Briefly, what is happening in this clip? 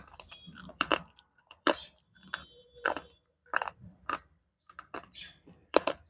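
Slate pencil being bitten and chewed right at the microphone.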